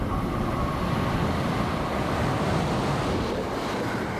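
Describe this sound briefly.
JR West 681/683-series limited express electric train passing through a station at speed: the rush of wheels on rail and motor noise builds.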